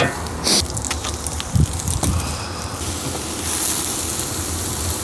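Sliced onions sizzling steadily in oil in a wide pan, stirred with a wooden spoon, with a few sharp knocks in the first couple of seconds.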